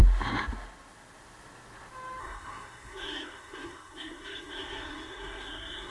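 Two loud thumps right at the start, then vehicle horns honking in traffic: one steady horn tone, then another horn giving a few short toots and a long held blast that stops near the end.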